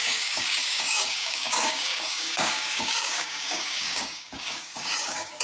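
Chopped vegetables with spices sizzling in hot oil in a pan as they are stirred, with the utensil scraping and knocking against the pan. There is one sharp knock about two seconds in. The sizzle thins toward the end.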